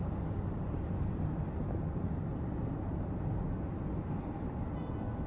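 Steady low rumble of a car driving at highway speed, road and engine noise heard from inside the cabin.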